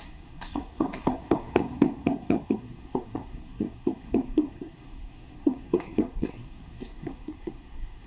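A mallet tapping a ceramic floor tile down into its mortar bed to set and level it: quick runs of dull knocks, about four a second, with a short pause about halfway and a few last taps near the end.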